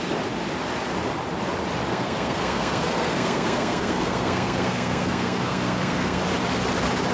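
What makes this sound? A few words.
water splashing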